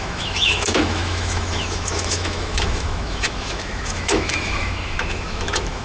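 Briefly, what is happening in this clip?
Scattered light clicks and taps of a small screwdriver on the screws and plastic parts of a garden-railway track switch, a few sharp ones standing out. Birds chirp faintly in the background.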